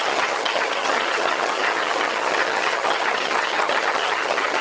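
A large group of people clapping their hands together: steady, dense applause.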